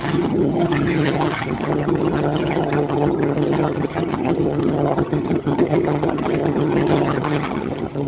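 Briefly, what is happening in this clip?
Boat engine running, a steady low drone that dips briefly now and then.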